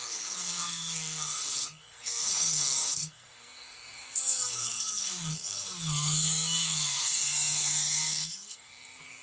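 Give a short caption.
Dremel rotary tool with a cut-off wheel cutting the side skirts off a toy train car's frame, in several spurts. Under load the motor's whine drops and wavers beneath a loud grinding hiss.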